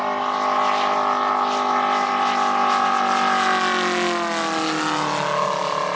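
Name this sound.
model airplane engine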